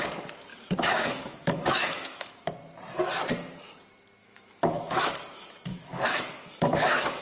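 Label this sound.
hand plane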